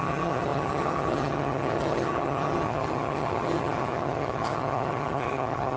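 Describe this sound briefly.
Volvo B9TL double-decker bus's nine-litre six-cylinder diesel and gearbox running on the move, heard from the front of the lower deck, with a whine that glides in pitch and light rattles.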